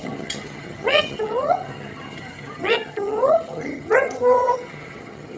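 A caged Alexandrine parakeet gives three pairs of rising two-note calls, each a short upward note followed by a longer one. The final note is held level.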